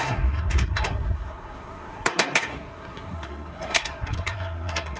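Steel tailgate of a tractor-mounted tool rack being swung up and closed, with a series of metallic clanks and clicks, a few in quick succession midway. A steady low rumble runs underneath.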